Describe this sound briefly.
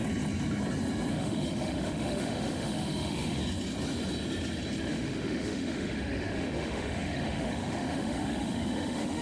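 Freight train cars rolling past a road crossing: a steady, loud rumble and rattle of steel wheels on the rails.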